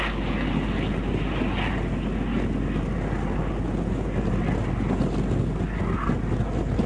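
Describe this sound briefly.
Anti-aircraft missile in flight.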